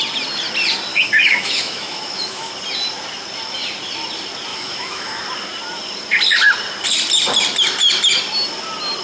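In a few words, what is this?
bulbul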